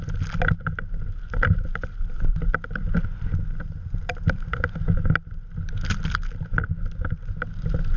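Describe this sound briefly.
Drift trike riding down a snowy slope: wind buffets the GoPro microphone with a constant low rumble, and the trike's frame knocks and rattles over bumps many times.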